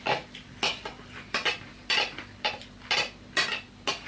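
A utensil clinking and scraping against glass bowls, about seven short knocks spaced roughly half a second apart, as ground sambal is worked out of a glass bowl.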